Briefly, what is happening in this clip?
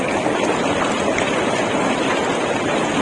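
Steady splashing of water falling into a fish pond: a jet of water pouring in at the edge, with drops pattering across the surface.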